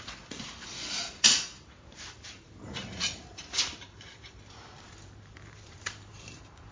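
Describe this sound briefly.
Steel crucible tongs and pouring shank clinking and clanking as a red-hot crucible of molten copper is lifted and set into the shank, with several sharp metal clanks.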